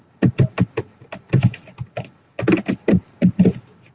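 Typing on a computer keyboard: quick keystrokes in three short runs with brief pauses between them.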